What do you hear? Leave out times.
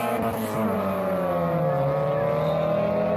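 A Honda Civic and a Nissan Sentra launching in a street drag race: the engines rev hard and accelerate away.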